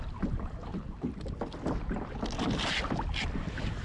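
Water slapping and lapping against a plastic kayak's hull, with wind rumbling on the camera microphone and small knocks of gear; a brief splash about three seconds in.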